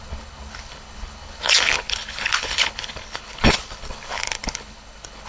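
Paper pages of a CD booklet turned by hand: a short rustle about one and a half seconds in, a sharp snap just after it, then a softer rustle near the end.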